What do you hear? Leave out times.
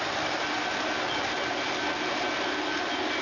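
Lionel O gauge model trains running on three-rail track: a steady whir and rumble of motors and wheels with a constant hum underneath.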